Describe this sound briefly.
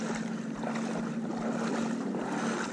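Boat motor running underway, its note climbing slowly as the boat picks up speed, with wind buffeting the microphone and water rushing past the hull.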